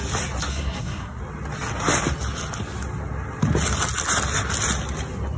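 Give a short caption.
A hand rummaging among potatoes and sweet potatoes in a fabric shopping bag.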